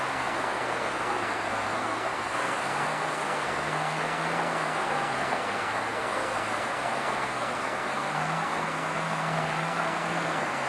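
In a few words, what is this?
ambient noise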